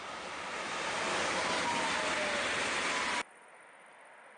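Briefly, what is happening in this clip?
Electric trains passing at speed on an overhead-wired main line.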